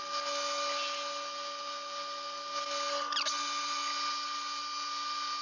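A 12x36 metal lathe running with a steady, multi-tone whine from its motor and gears while a boring bar cuts a spinning steel ring. About three seconds in, one tone drops out and a short falling scrape is heard.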